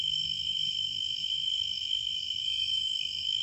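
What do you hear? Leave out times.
Crickets trilling in a continuous, steady chorus.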